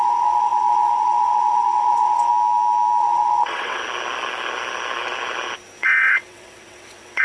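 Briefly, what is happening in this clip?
Emergency Alert System test tones played through a laptop's built-in speakers. Four buzzy data bursts of the SAME header come first.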